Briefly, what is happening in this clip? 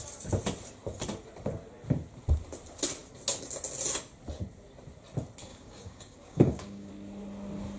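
Irregular clicks, taps and rustles of a steel tape measure being handled and a person shifting about on a hard floor.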